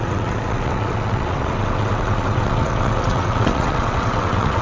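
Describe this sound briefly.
SNCF BB 69400 diesel locomotive engine running as the train moves slowly along the track, getting louder as the locomotive comes close.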